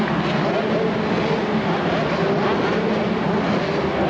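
A pack of 80cc two-stroke motocross bikes running together at the start line, their engine notes wavering slightly in pitch.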